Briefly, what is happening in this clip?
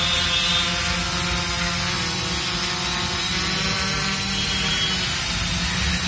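Multirotor drone's electric motors and propellers droning steadily as it hovers under position and altitude hold, the pitch wavering slightly as the motors keep adjusting.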